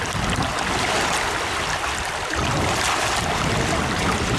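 Wind rumbling on the microphone over the steady rush of a flowing river.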